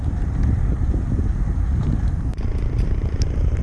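Steady, loud low rumble of wind buffeting an action camera's microphone on a moving bicycle, mixed with road noise, with a few faint clicks in the middle.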